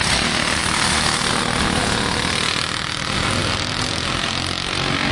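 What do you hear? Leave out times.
Small racing kart engines buzzing as several karts run on a dirt oval. The sound swells and eases a few times.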